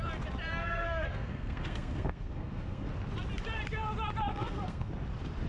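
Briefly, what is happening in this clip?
Wind rushing over the camera and a mountain bike rattling and knocking as it descends rough, rooty dirt trail at race speed.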